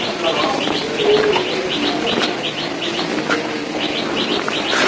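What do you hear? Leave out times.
Dry cement powder rustling and crumbling as hands sift it in a plastic tub.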